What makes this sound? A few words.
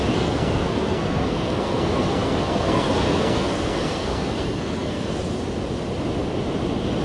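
ocean surf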